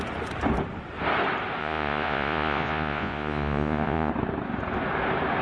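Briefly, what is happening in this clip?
Taipei 101's New Year fireworks going off in a continuous rolling rumble of bangs.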